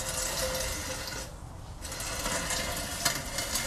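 Rear axle housing being slid along the ground under a truck on its supports: a steady rattling scrape in two stretches, broken by a short pause about one and a half seconds in.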